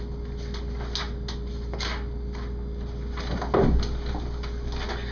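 Paper rustling and being handled on a table, with scattered light knocks and taps, over a faint steady hum. A short louder sound falling in pitch comes about four seconds in.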